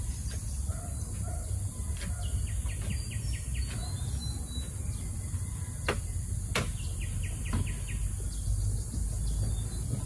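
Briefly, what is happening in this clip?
Rural outdoor ambience.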